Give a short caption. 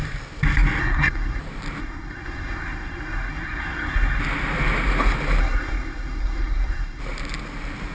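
Snowboard sliding and carving over packed snow: a steady scraping hiss. A few sharp knocks cut through it.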